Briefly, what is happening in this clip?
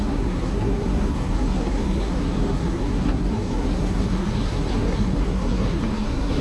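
Tour helicopter in flight: steady, loud rotor and engine noise, heaviest in the low end, with a faint steady whine above it.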